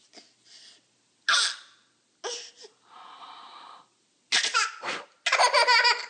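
A toddler laughing in short, breathy bursts, turning into louder, high-pitched squealing laughter over the last two seconds.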